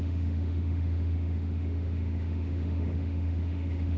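Sportfishing boat underway: a steady low engine drone that does not change, over water rushing along the hull and wake.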